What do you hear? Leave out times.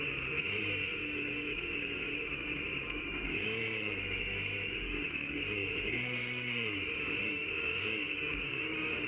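Honda CRF250R's single-cylinder four-stroke engine revving up and down over and over as the throttle is opened and closed while riding rough ground, with a steady hiss over it.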